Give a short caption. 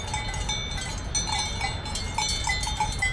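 Cowbells on grazing cows clanking irregularly and ringing, over a steady low rumble.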